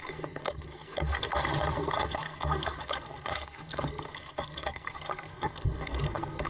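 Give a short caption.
Kayak paddling through choppy river water: paddle blades splashing and water rushing and slapping against the hull close by, with many short splashes.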